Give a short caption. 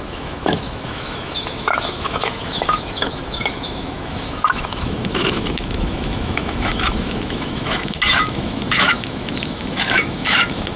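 A few sharp axe strikes splitting firewood on a chopping block, with birds calling.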